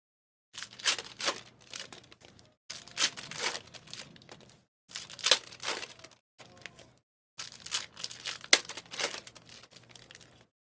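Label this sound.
card pack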